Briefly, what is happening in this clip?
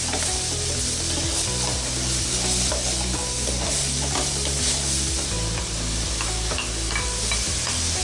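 Diced monkfish, prawns and cuttlefish sizzling in hot oil in a paella pan, stirred and scraped with a wooden spoon.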